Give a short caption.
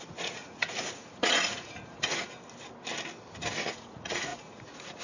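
Metal garden spade and hand tool scraping and knocking through wood-chip mulch and soil while clearing the ground.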